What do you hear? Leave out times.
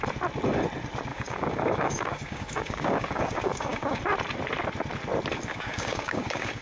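Beta Alp 200 trail bike's single-cylinder four-stroke engine running on a rocky downhill, under a constant irregular clatter of knocks as the tyres and suspension bounce over loose stones.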